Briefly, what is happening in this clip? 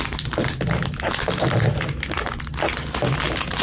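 Foil wrapper of a Rookies and Stars football card pack crinkling as it is worked open by hand, a run of irregular crackles.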